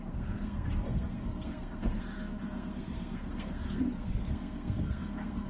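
Outboard motor running steadily at trolling speed, a low hum under faint water sounds around the hull.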